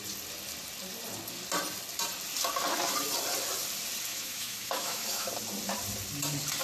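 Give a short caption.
Boroi (jujube plums) frying in hot mustard oil with spices, sizzling steadily while a spatula stirs them round the pan with frequent scrapes and clicks against the metal.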